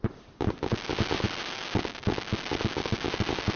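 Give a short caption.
Fireworks going off in a dense, rapid barrage of sharp pops over continuous crackling.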